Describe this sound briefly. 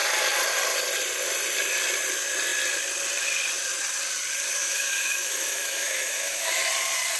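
Small electric motor and gearing of an H0f model narrow-gauge locomotive whirring as it runs along the track, a faint whine that wavers in pitch.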